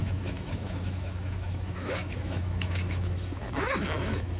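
A dog gives a short whimper near the end, over a steady low hum, with a few faint clicks.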